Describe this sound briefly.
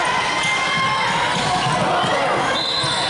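A basketball being dribbled on a hardwood gym floor during a game, under a steady background of voices from players and spectators echoing in the hall.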